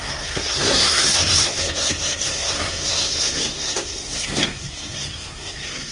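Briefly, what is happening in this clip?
Small electric motor and gears of a Ford F100 rally-raid truck slot car whining as it runs on a sand-coated slot track, with gritty scraping and clatter from the tyres and body on the rough surface.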